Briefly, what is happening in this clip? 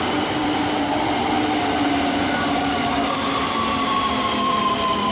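Keio 8000 series electric train heard from inside the car while running, its original un-renewed GTO-VVVF traction inverter and motors whining in several tones that slowly fall in pitch as the train slows, over steady rumble of wheels and rails.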